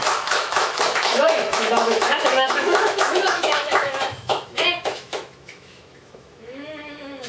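A small audience clapping with voices mixed in; the clapping thins out and stops about four and a half seconds in. Near the end one voice gives a drawn-out call that rises and falls in pitch.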